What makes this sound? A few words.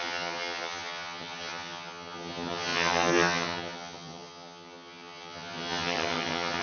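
ocean waves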